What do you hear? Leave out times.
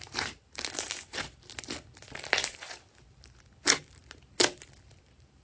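Glossy slime being squeezed and pressed by hand, giving a run of crackling pops.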